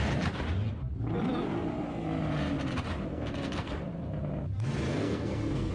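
Dodge Charger's engine being revved, its pitch rising and falling several times.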